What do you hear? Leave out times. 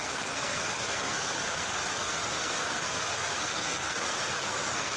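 A steady, even hiss that does not change, with no distinct events standing out above it.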